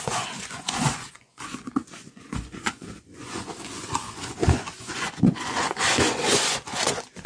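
Packing tape being peeled and torn off a cardboard box, with scratchy cardboard and paper rustling as the box is handled. Several short knocks come in the second half as the box is moved and its lid opened, the sharpest about five and a half seconds in.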